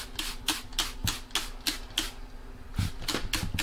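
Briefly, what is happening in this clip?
A hand trigger spray bottle pumped over and over in quick succession, each squeeze a short click and spritz, spraying rust converter onto a rusty steel floor pan.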